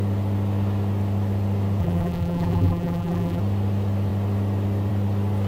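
A steady low hum with a faint hiss, unchanging throughout, with no other sound.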